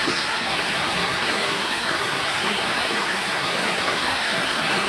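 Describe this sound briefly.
Spring water pouring steadily down a small rocky cascade and splashing into a pool, an even, unbroken rush.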